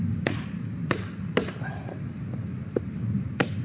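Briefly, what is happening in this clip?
Hatchet splitting a Japanese cedar (sugi) log on a chopping stump into kindling.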